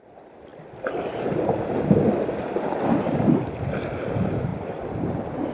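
Strong sea wind buffeting the microphone over the wash of choppy sea on the rocks, a rough, uneven rush that comes in suddenly after about a second of near silence.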